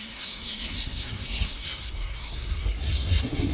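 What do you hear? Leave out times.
Sand martins calling at their burrow colony, a busy run of repeated high chirps over low wind rumble and a steady low hum.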